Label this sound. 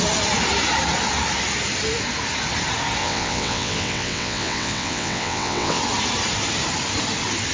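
grill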